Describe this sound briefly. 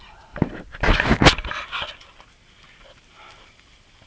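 Footsteps and the rustle and crackle of grass and twigs as someone walks through undergrowth. A few sharp snaps come first.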